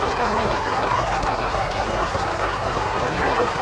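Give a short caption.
Water running steadily from a pipe into a glass aquarium tank, a continuous splashing rush, with a low steady hum underneath.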